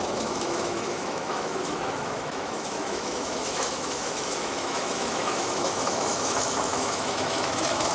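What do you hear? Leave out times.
Lamb pieces sizzling and crackling steadily as they sear and brown in a hot enamelled cast iron pot.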